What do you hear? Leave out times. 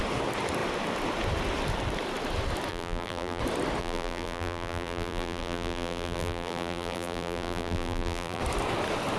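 Small sea waves breaking and washing over a rocky shore.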